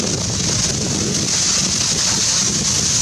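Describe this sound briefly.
P36 steam locomotive running slowly into the station and passing close by: a steady hiss of steam over the low rumble of the engine and its train rolling along the track.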